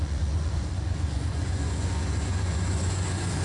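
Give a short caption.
Freight train with five diesel locomotives approaching and passing close by, over a steady low rumble.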